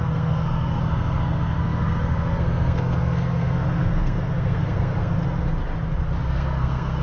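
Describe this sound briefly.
Volvo FM4 truck's diesel engine running while driving, heard from inside the cab, a deep steady drone over road noise, its note shifting a few times as speed or gear changes.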